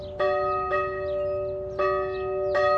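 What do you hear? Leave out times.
A church bell tolling.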